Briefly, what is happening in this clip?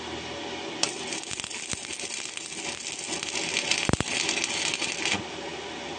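Stick (arc) welding.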